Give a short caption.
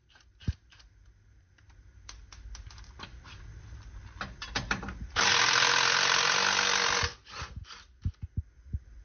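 Cordless impact wrench hammering out the 15 mm front-bumper bolts in two runs.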